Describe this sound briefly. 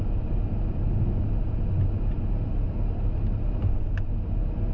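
A car driving in the rain.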